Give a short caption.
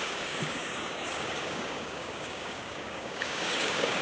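Small sea waves lapping and breaking on a stony shingle shore.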